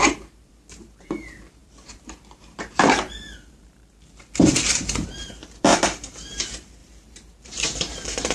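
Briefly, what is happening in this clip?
Hands unpacking a small cardboard product box and its bagged parts: cardboard, paper and plastic bags rustling, with taps and clicks as items are set down on a wooden bench, in irregular bursts with short pauses.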